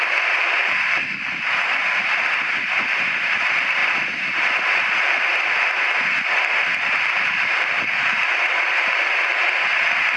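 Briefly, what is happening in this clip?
Steady, loud hiss-like roar of a distant Boeing 737-800's CFM56 turbofan engines at taxi power.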